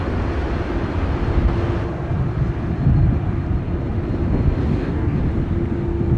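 Jet engines of an Airbus A330 rolling along the runway: a steady, distant rumble with a faint hum that comes and goes.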